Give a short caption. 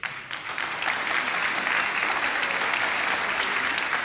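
Audience applauding, breaking out just after the speech ends and quickly swelling into steady, dense clapping.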